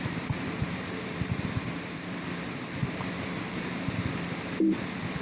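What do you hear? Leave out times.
Typing on a computer keyboard: quick runs of key clicks with short pauses between them.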